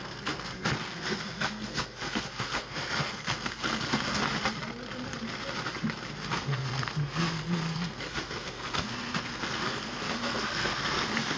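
Plastic bag of raw chicken strips and seasoned breading mix being shaken hard by hand, a rapid, continuous crinkling and rustling of the plastic as the strips are coated.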